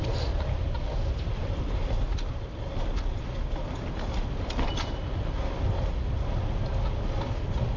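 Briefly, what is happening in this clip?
Wind rumbling steadily across a GoPro Hero 9's microphone on a moving bicycle, with a few faint clicks and rattles.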